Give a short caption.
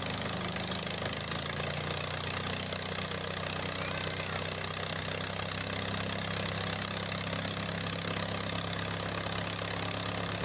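Antique biplane's in-line piston engine running steadily on the ground, with the propeller spinning.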